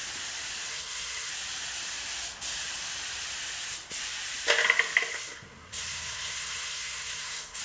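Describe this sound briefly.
Compressed-air paint spray gun hissing steadily.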